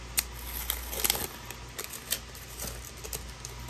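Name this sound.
plastic sleeve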